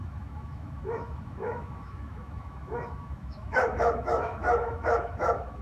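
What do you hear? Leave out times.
German shepherds barking: a few scattered single barks.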